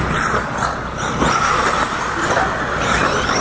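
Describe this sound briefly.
1/8-scale electric RC buggies running on a dirt track: a steady whine of the electric motors and tyres on dirt, with a few short clicks and knocks of the cars over the jumps.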